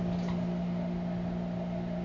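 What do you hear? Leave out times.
Taipei Metro C321 train standing at an underground platform, its equipment giving a steady hum.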